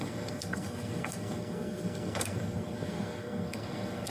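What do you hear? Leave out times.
Light, irregular metal clicks from a torque wrench and socket on the throttle body's mounting bolts as they are torqued down, over a faint steady hum.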